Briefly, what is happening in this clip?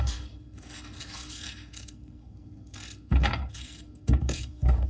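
Knife cutting potatoes into long pieces: irregular knocks as the blade goes through and strikes the surface below, with soft scraping and handling sounds in between.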